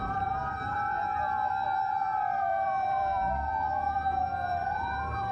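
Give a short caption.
Several fire truck sirens wailing at once, their rising and falling sweeps overlapping out of step over a steady held tone, with a low rumble underneath.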